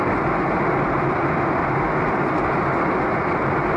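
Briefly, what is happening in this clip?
Steady in-flight cabin noise of a Boeing 737-800: rushing airflow over the fuselage mixed with the drone of its CFM56 engines, heard from a window seat over the wing.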